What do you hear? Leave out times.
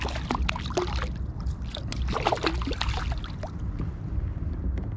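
River water running, with a steady low rumble of wind on the microphone.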